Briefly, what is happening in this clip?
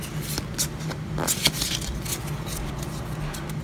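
A stack of Pokémon trading cards being handled and slid apart between the fingers: a run of quick, light papery flicks and rustles of card stock.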